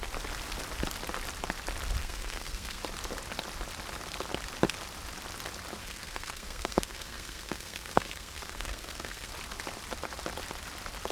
two trees, piramida - creaking trees
rain, drops on leaves and umbrella ... and few tree creaks